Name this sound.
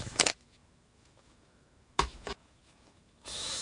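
food wrapper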